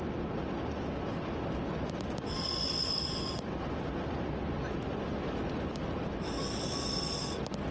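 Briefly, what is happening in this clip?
Steady engine and tyre noise of a vehicle driving along a paved road, heard from inside the cabin.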